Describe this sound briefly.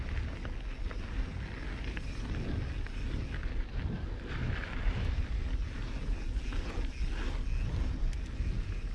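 A 2019 Santa Cruz Bronson full-suspension mountain bike ridden down a dirt and rock trail: tyres rolling and crunching over the ground, chain and frame rattling with many small knocks, under a heavy low rumble of wind buffeting the microphone.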